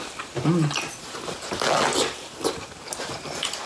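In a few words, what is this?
dog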